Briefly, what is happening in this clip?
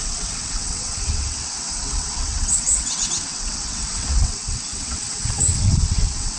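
A steady high drone of summer insects from the shoreline woods, with short high bird chirps several times over an uneven low rumble of wind and water.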